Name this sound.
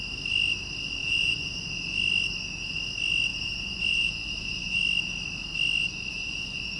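tree cricket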